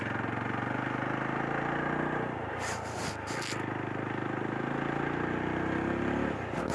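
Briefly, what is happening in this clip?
Yezdi Roadster's 334 cc single-cylinder engine under way, its pitch climbing in several pulls, each broken by a sharp drop as the throttle is eased or a gear changes.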